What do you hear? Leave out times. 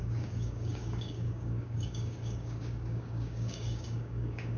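Kittens playing and tussling on puppy pads in a cardboard pen: light scratching and rustling with faint clinks, over a steady low hum.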